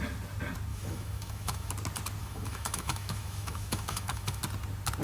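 Typing on a laptop keyboard: quick, irregular key clicks over a low steady hum.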